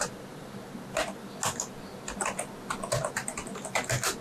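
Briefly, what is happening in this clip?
Computer keyboard typing.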